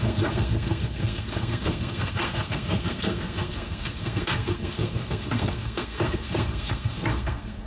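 Rolled felt etching blanket scrubbing soy sauce over a copper plate to degrease it: a soft rubbing with scattered light taps, over a steady low hum. The rubbing stops about a second before the end.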